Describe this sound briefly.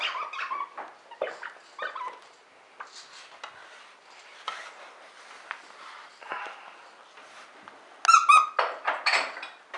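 Dog chewing and pressing a plush fox toy, setting off its squeaker.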